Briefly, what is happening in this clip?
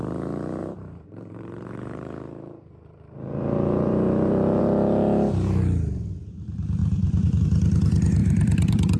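Indian Scout Rogue V-twin with Radiant Cycles GP Shorty slip-on exhausts, very loud.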